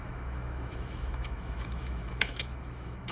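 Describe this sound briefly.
Irregular light clicks and taps as copper tie-wires and granular substrate are worked by hand in a plastic bonsai pot.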